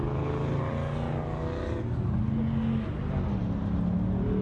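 Plymouth Barracuda's V8 engine revved through its exhaust. The pitch climbs for about two seconds, drops back, then rises again near the end.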